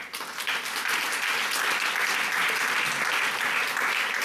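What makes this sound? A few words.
applause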